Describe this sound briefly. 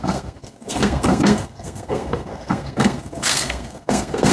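Plastic piping bag crinkling and rustling as it is handled and squeezed, in irregular bursts with a few sharper clicks.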